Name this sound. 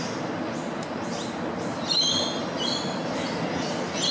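oystercatcher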